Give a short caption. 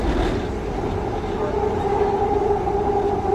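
Seoul Subway Line 2 train running at a steady speed, heard from inside the car: a low rumble with a held two-note hum and a few faint clicks.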